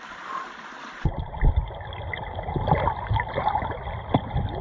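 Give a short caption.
Shallow forest stream running and trickling over rocks, across several cut-together shots, with a few sharp knocks.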